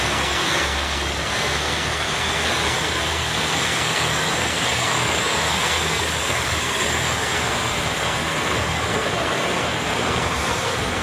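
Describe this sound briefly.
JR Shikoku 2000 series diesel limited-express train pulling out and accelerating past at close range: a loud, steady mix of diesel engine drone and wheel-on-rail running noise.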